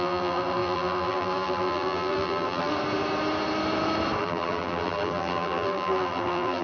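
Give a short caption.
Sur-Ron electric dirt bike's motor and drivetrain whining in several tones that rise and fall together as the bike speeds up and slows, over a steady hiss.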